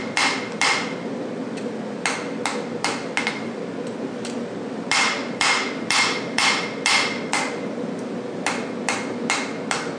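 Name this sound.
hammer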